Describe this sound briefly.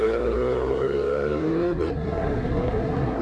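Racing kart engine at full race pace, close to the microphone.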